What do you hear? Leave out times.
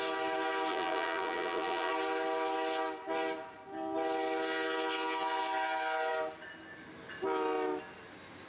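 Horn of an Amtrak GE P40DC diesel locomotive sounding for a grade crossing.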